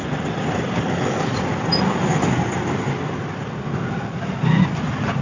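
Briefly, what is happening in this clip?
Steady background rumble of road traffic.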